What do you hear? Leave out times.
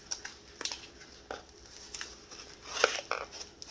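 Small cardboard box being opened by hand: scattered taps, clicks and scrapes of the cardboard sliding and flexing, with light rustling of packaging.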